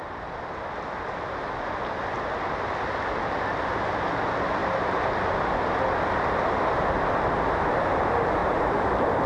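Recording of heavy rain fading in slowly as a steady, dull rush. A few faint held tones begin to surface near the end.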